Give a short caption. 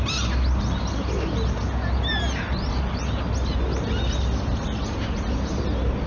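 Many small birds chirping and twittering in quick, overlapping calls, over a steady low rumble. A feral pigeon gives a low coo now and then as part of its courtship display.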